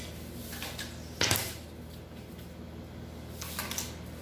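A single sharp wooden knock about one and a half seconds in, as a wooden tailor's L-square ruler is set down on the paper-covered table. Softer sliding and brushing noises of the ruler and pattern paper come before and after it, over a steady low hum.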